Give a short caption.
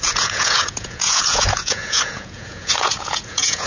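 Small metal hand scoop digging into snow-dusted gravelly clay, scraping and crunching in irregular strokes, with the dirt and pebbles tipped into a plastic gold pan with a couple of dull thuds.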